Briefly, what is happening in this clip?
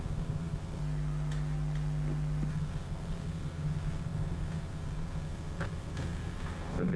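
A craft knife cutting thin card along a steel rule on a cutting mat, giving a scatter of small sharp clicks and scrapes over a steady low hum.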